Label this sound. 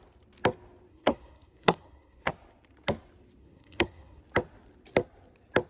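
knife chopping wood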